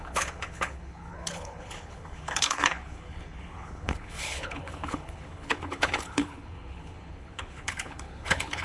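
Hard plastic and sheet-metal parts of a photocopier's finisher mounting clicking and knocking irregularly as a plastic lock piece is handled and fitted into the frame by hand, over a steady low hum.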